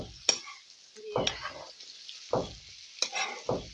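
Vegetables frying with a sizzle in a black wok while a metal spatula stirs and scrapes them about once a second.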